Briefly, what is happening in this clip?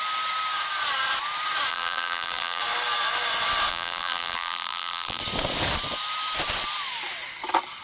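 Electric angle grinder with a thin disc starting up and cutting into a steel flat bar: a steady high motor whine over the hiss of the disc on metal, the pitch dipping briefly each time the disc bites harder.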